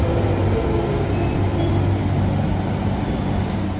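London Underground tube train moving along the platform. It makes a loud, steady rumble of wheels on rail with a motor hum, which eases off near the end.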